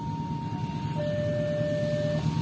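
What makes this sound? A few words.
siren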